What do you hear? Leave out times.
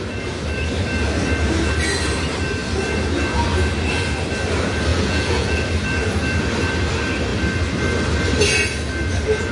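Loaded covered-hopper grain cars rolling past on the rails: a steady low rumble of wheels.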